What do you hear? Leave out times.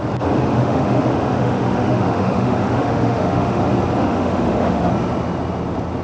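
Motorcycle engine running at road speed, with wind and road noise on the bike-mounted camera.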